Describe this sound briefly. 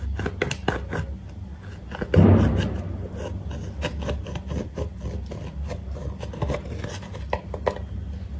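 A metal-tipped dotting tool scraping and crumbling pressed eyeshadow out of the pans of a plastic palette: a dense, uneven run of small scratchy clicks and scrapes.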